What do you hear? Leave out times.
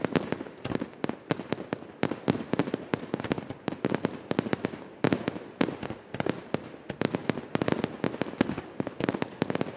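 Aerial firework shells bursting.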